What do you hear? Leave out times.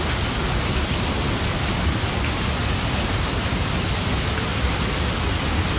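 Steady rainfall.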